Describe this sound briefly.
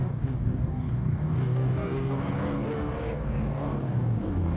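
Banger racing cars' engines running as they drive around the oval track, their pitch rising and falling as they accelerate and ease off.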